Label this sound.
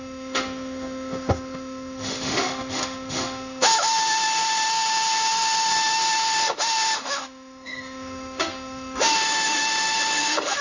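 power tool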